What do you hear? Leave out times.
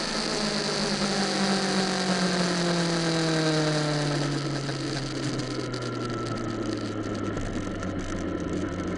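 Kawasaki ZX-10R inline-four engine. The revs drop steeply under braking, with two short blips as they fall.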